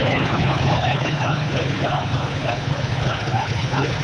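A crowd of marchers' voices mingling, with no single voice standing out, over the steady running of motorcycle engines.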